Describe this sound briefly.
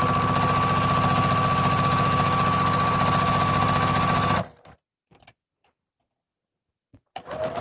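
A Juki TL-2010Q sewing machine with a walking foot stitching in the ditch through the quilt layers at an even speed.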